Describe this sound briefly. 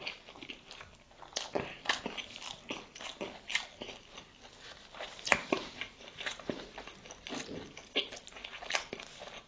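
Close-up sounds of a person chewing and biting a baked chicken-stuffed pastry with curry sauce: a run of short, sharp, irregular mouth clicks and crunches.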